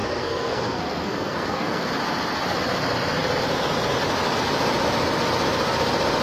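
A 24-head, 9-colour multi-head embroidery machine running, its heads stitching with a steady, dense mechanical clatter. It gets a little louder about two and a half seconds in.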